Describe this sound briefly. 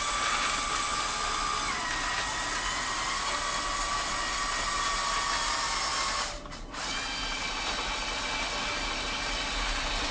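Electric Control+ motors of a LEGO Technic Liebherr R9800 model excavator whining as they drive the boom and bucket into a pile of loose pins.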